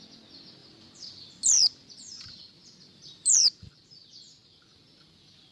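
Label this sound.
white-eye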